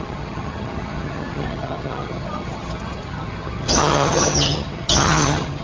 in the traditional market, Traffic Sound, garbage truck on arrival
Zoom H4n
New Taipei City, Taiwan, 18 January